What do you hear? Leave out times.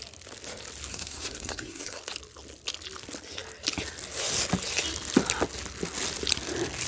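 Eating sounds: biting into and chewing saucy fried hot wings, with several sharp crunches, while clear disposable plastic gloves crinkle and rustle.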